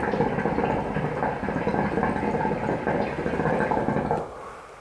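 Water bubbling in the base of a Nargilem NPS hookah during one long pull on the hose, stopping about four seconds in. It is a hard draw to build up a thick cloud of smoke.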